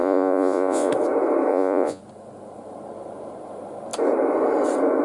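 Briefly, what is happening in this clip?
Yaesu FT-450D transceiver's speaker hissing with FM receiver static on the 11 m band.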